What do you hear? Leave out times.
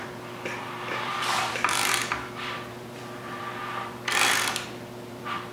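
Ratchet wrench on the crankshaft nose clicking in several short bursts as the engine is turned over by hand, bringing the piston up against a piston stop to check top dead centre. A steady low hum runs underneath.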